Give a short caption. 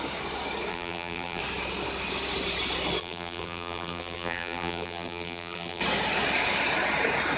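Portable band sawmill running, its blade sawing through an acacia log as it is cut into boards; a loud, steady mechanical noise with no break.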